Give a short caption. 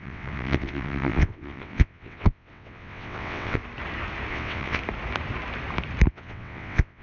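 Rain falling steadily, with wind buffeting the microphone and many irregular sharp taps of raindrops striking the phone.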